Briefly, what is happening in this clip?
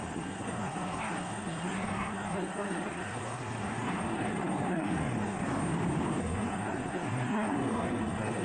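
Jet engines of a twin-engine business jet at takeoff power as it climbs away.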